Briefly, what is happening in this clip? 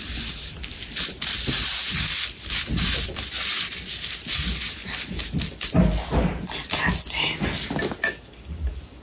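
Tissue paper crinkling, rustling and tearing as gloved hands handle it and smooth it onto a glue-coated board, in short irregular bursts.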